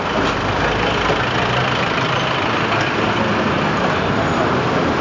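Steady road traffic noise: a continuous rumble and hiss of passing motor vehicles.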